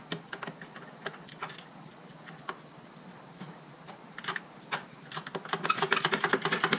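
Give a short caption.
A hand-held power tool running on the car's front suspension in two runs.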